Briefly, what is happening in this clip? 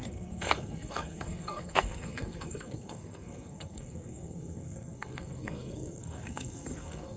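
Outdoor insect chorus: a steady, high-pitched insect drone.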